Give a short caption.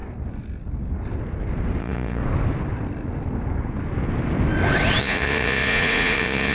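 Electric motor and propeller of a GWS Slow Stick RC plane heard from a camera on board, running with a steady whine.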